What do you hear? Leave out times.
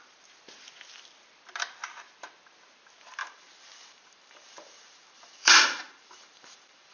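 A die-cast model car's body and chassis being handled and fitted together.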